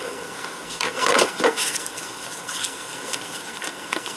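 Clear plastic packaging being handled and pulled apart as a model train carriage is unboxed: a cluster of crinkles and clicks about a second in, then scattered lighter clicks.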